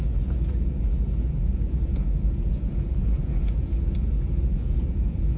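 Steady low rumble inside the cabin of an Airbus A320-family airliner taxiing after landing: engines at idle and wheels rolling on the taxiway, with a faint steady hum and a few faint ticks.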